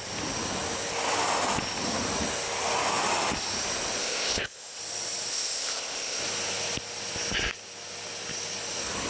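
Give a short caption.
Vacuum cleaner motor running with its floor head pushed back and forth over carpet and hard floor.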